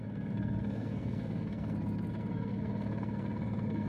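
Small fishing boat's outboard motor running steadily, an even engine hum that fades up just after the start.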